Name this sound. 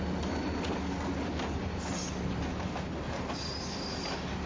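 passenger train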